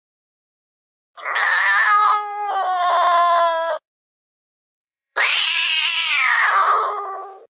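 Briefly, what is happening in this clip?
A domestic cat giving four long, drawn-out meows with silent gaps between them, each call wavering and sliding down in pitch as it ends.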